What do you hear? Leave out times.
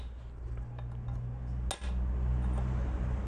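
Hammer blows on the steel ball-joint socket of an Eicher 11.12 truck's tie rod end during reassembly.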